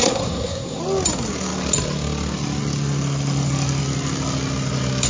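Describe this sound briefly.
RhinoHorn and Viper Tail Beyblade X tops spinning together in a plastic stadium, giving a steady whir.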